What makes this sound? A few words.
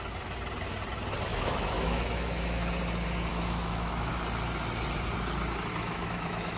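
tractor engine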